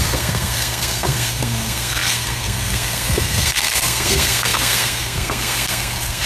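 Asian elephants feeding in tall grass close by: grass rustling and tearing as it is pulled up by trunk, with a few small snaps, and the loudest swishes about two and four seconds in.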